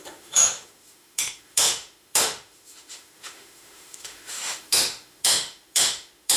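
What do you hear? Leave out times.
Steel hammer striking a 3/8 inch metal rod in a bench vise, driving it down into a brass strip to form the strip into a U shape.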